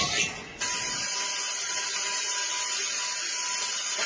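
Laser tube-cutting machine cutting a steel pipe: a brief mechanical sound, then, under a second in, a steady high hiss of the cutting head at work, with a faint steady tone under it.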